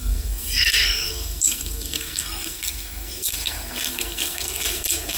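Fingers mixing rice and cooked bottle gourd greens on a stainless steel plate: wet squishing with small clicks and taps, the sharpest about one and a half seconds in and again near the end. A short high-pitched call rises over it about half a second in.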